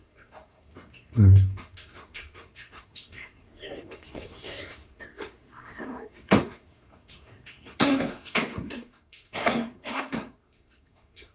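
Metal spoons and chopsticks clicking and scraping against bowls during a meal of soup and rice, with the mouth sounds of eating in between. A low thump comes about a second in.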